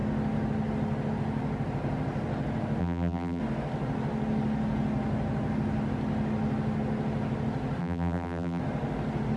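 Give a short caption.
A steady low droning hum that holds the same pitch throughout.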